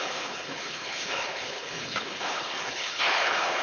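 Sandpaper on a hand sanding block rubbing over a varnished wooden floorboard, a steady scratchy hiss with a louder stroke about three seconds in: the varnish being sanded back between coats.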